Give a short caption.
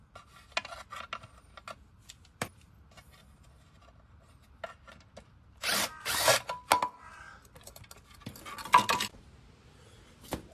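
Hand tools working on motorcycle bolts.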